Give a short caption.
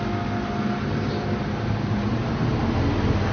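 Steady low motor hum over a background of traffic-like noise.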